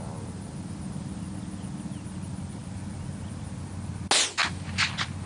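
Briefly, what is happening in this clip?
A single .22 LR rifle shot from a scoped Crickett youth rifle.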